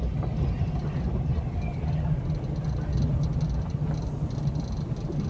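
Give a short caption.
A vehicle travelling along a road, heard as a steady low rumble that holds at an even level throughout.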